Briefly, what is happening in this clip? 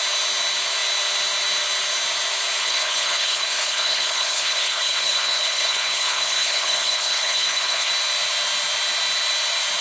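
Hydraulic power pump running steadily, driving a double-acting hydraulic cylinder as its ram retracts.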